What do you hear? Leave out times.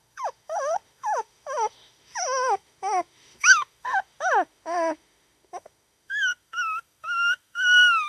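Newborn puppy crying and yipping: a quick run of short whimpering yelps, most falling in pitch.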